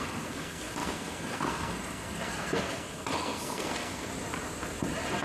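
Tennis rally at the net: about six sharp pops of tennis balls struck by racquets and bouncing on a hard indoor court, each with a short echo from the hall.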